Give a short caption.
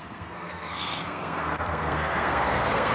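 Road traffic: cars passing one after another on a multi-lane road, each a rush of tyre and engine noise that swells and fades, about five passes in all.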